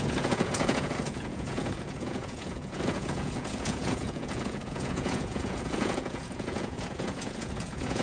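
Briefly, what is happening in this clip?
Scania K410 double-decker coach under way, heard from inside the passenger cabin: a steady low engine drone over road and tyre noise, with occasional light clicks and rattles.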